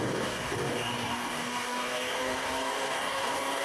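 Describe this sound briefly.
Electric hand mixer beating buttercream frosting in a stainless steel bowl.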